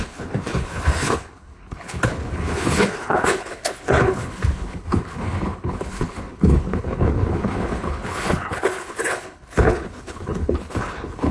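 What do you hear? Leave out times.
Cardboard box and a stretch-wrapped package rubbing and scraping together as a heavy, tightly fitting unit is worked out of the box, with irregular rustles and knocks.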